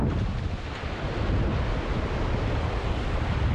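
Small waves washing and surging in the shallows at the water's edge, with wind blowing on the microphone.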